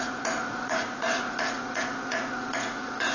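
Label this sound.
knocking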